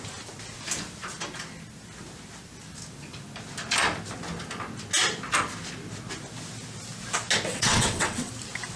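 An office door's lever handle and latch clicking as the door is opened and shut: a handful of sharp clicks and knocks, the loudest about four and a half seconds in and a heavier knock about seven and a half seconds in.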